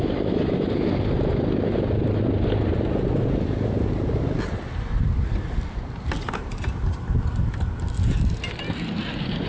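Wind buffeting the microphone, heaviest for the first four or five seconds and then easing. A sharp click comes right at the start, with a few fainter clicks later, as a baitcasting reel is cast and worked.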